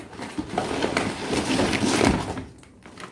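Plastic packaging crinkling and rustling against a cardboard box as a wrapped toy car is lifted out, for about two and a half seconds starting just after the beginning, then quieter.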